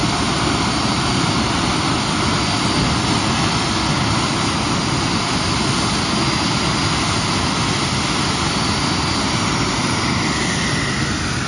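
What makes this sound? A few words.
jet engine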